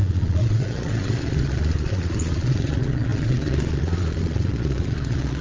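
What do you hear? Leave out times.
Motorcycle engine running steadily close by, a low rumble among street traffic.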